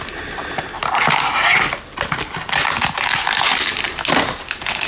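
Foil wrapper of a 2020 Bowman Sterling trading card pack crinkling and tearing as it is opened by hand, in irregular crackles starting about a second in.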